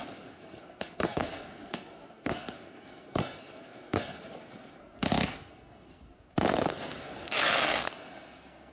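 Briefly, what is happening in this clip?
Fireworks display.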